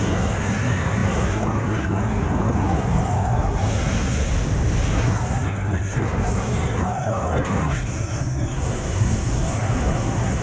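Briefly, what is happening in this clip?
Loud, steady rush of freefall wind blasting over a helmet-mounted camera's microphone.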